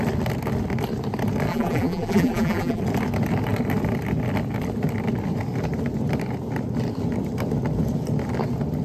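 Rolling suitcase wheels running over a paved street: a steady rumble with many small clicks and knocks.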